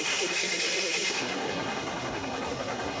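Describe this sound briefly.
Narrow-gauge steam train running, heard from an open carriage window: a steady rumble and clatter, with short high squeals from the wheels on the curves.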